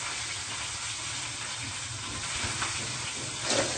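Steady hiss of background noise with a faint low hum underneath and no distinct events.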